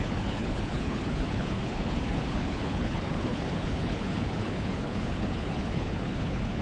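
Ocean surf breaking along the shore, mixed with wind, heard as one steady, dense rush with no single wave standing out.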